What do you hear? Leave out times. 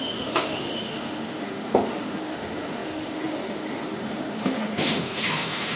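Spiced chicken and potatoes sizzling softly in a kadai on the stove, with a couple of light clicks.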